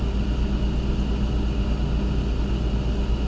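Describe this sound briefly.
Steady hum of a freezer's compressor and fan, heard from inside the closed freezer.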